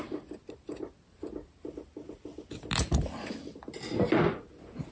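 Scissors snipping off the tag end of nylon net twine after a sheet bend is tied: faint handling clicks, then a sharp snip about three seconds in, followed a second later by a louder short rustle.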